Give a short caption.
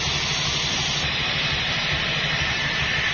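Band sawmill running steadily: a low, constant drone from the mill's drive with a high hiss from the band-saw blade as it saws lengthwise through a log.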